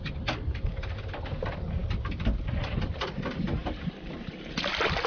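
A snook released over the side of a boat, dropping into the water with a short splash about five seconds in. Under it, wind rumbles on the microphone and small clicks and knocks come and go.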